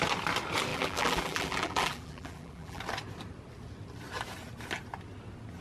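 Plastic poly mailer bag crinkling and rustling as an item is pulled out of it, for about two seconds. Then quieter handling of a small cardboard box, with a few light taps and clicks.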